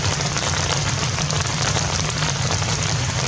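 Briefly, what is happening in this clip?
Steady rain falling: an even hiss that does not let up, with a steady low hum underneath.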